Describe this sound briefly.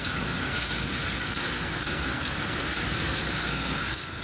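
Fiber laser cutter cutting thin stainless steel sheet: a steady hiss of cutting gas from the nozzle, broken by many short clicks as the head works through the pattern.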